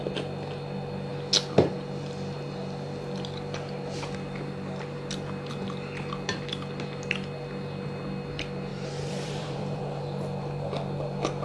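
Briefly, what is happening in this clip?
Light, irregular clinks and taps of utensils against dishes, a few of them sharper knocks, over a steady low hum.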